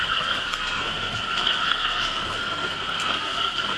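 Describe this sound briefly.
A chorus of frogs calling steadily after rain.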